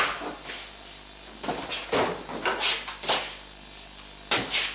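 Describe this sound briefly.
A man's heavy footsteps and knocks on a tiled floor: about ten loud, irregular thumps with short gaps between them.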